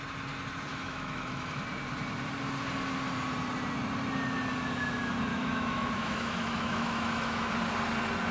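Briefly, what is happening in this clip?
Stadler Regio-Shuttle RS1 diesel railcar passing over the level crossing.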